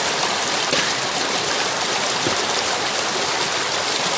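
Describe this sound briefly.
Axe splitting firewood logs.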